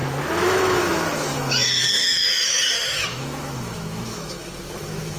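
A wild boar giving one loud, high-pitched distress squeal about a second and a half long, starting about one and a half seconds in, as it is caught by a tiger. A vehicle engine runs underneath, its pitch rising and falling.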